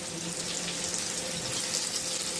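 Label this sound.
frying chicken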